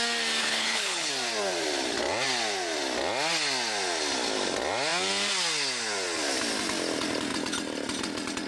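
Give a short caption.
Two-stroke chainsaw cutting into a painted panel. The engine note wavers and dips under load.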